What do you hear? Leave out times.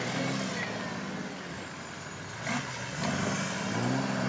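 Lifted off-road 4x4's engine revving up and down repeatedly as it crawls over steep dirt mounds.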